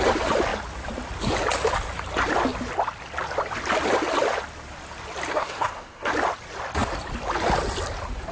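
Shallow water running and splashing over rocks, with splashes as toy animals are moved through it. For a few seconds in the middle it drops to a quieter, duller background before the splashing returns.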